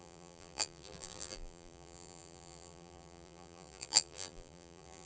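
Graphite sketching pencil scratching on drawing paper in a few short strokes, a cluster about half a second in and a sharper, louder one about three and a half seconds in.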